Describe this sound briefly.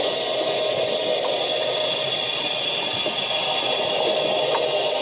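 Steady underwater hiss picked up through a camera's underwater housing, with a few faint, sharp clicks scattered through it.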